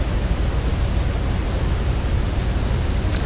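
Steady hiss of background noise from the recording, with no other sound over it.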